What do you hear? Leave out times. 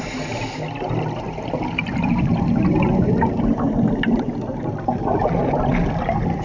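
Scuba breathing heard underwater: a continuous bubbling, gurgling rumble of exhaled air from a regulator.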